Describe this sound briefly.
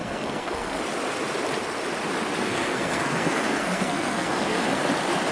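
Shallow, fast river running in rapids.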